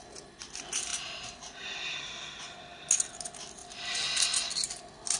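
Small metallic clicks and clinks of steel sewing needles being handled and pushed into a lipstick-shaped magnetic needle case, with a few stretches of light scraping as the metal parts rub.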